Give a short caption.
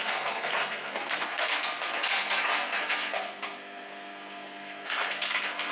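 Plastic food packaging rustling and crinkling as groceries are handled and put into a fridge, with packets set down.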